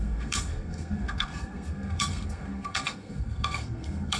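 A knife blade scraping and trimming the end of a PVC pipe, in short sharp strokes about every three-quarters of a second.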